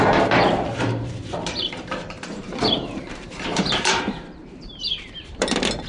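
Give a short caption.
Sheet-aluminum evaporator housing being worked apart by hand: irregular clanks, rattles and scrapes of metal as a switch box and its flexible metal conduit are pried and pulled loose. A bird chirps now and then in the background.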